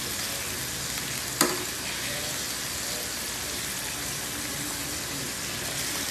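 Chicken wings cooking in a pan of boiling sauce, a steady sizzling and bubbling, with one sharp click about one and a half seconds in. Near the end a utensil moves the wings around in the pan.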